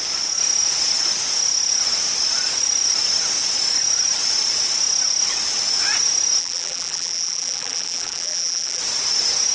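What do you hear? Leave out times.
Dusk insect chorus: a high-pitched trill that pulses in an even beat without letup, with a few faint bird calls scattered through it.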